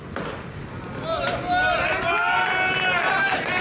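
A single sharp crack of a pitched baseball striking at home plate, then from about a second in several voices calling out together for about two seconds.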